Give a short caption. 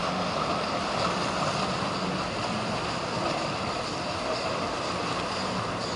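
Steady drone of motorboat engines mixed with the sound of waves and wake water, with some wind on the microphone.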